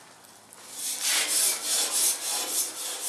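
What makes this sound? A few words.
grill brush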